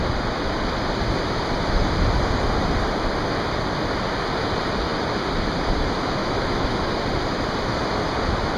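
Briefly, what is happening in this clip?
Steady hiss of surf washing onto a sandy beach.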